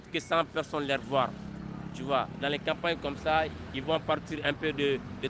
Bamako, Mali - Bamako - "Tu vois..."
Bamako - Mali
Devant la cathédrale du Sacré Cœur - rencontre inattendue